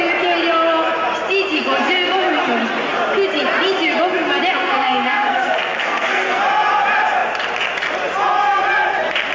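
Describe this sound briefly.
Speech only: a man talking throughout, with no other sound standing out.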